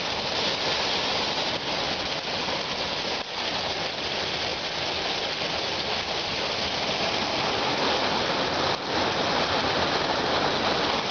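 Small mountain waterfall pouring over rocks: a steady, even rush of falling and splashing water.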